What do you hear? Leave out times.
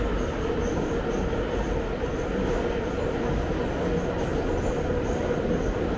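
Metro train running, heard from inside the passenger car: a loud steady rumble of wheels on rails and running gear, with a steady whine over it.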